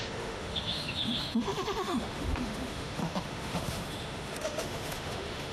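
A goat bleating once, a short quavering bleat about one and a half seconds in.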